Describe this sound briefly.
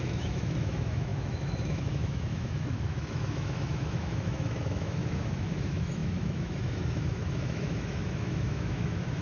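Stop-and-go traffic of motorcycles and cars crawling in a jam, a steady low engine rumble throughout.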